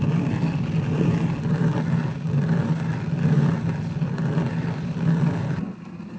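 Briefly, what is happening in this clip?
Hand-turned stone quern grinding rice: the upper millstone turns on the lower stone with a steady, gritty rumble as it crushes the grains.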